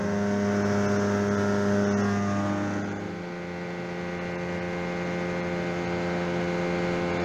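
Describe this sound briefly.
Light aircraft's piston engine and propeller droning steadily, heard from inside the cabin.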